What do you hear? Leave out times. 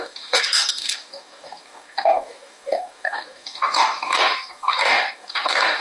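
A Labrador crunching and chewing dried raw pork bones.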